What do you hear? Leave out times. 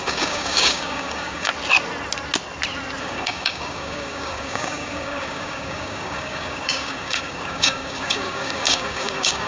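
Large kitchen knife chopping garlic, shallot and chili on a wooden stump board: sharp knocks in small irregular clusters.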